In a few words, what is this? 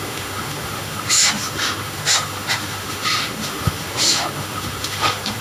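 pen writing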